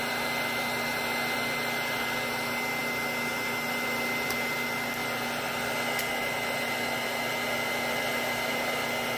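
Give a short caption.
Steady whir of a small electric blower motor, with a thin constant whine over it.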